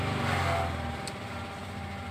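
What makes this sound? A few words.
engine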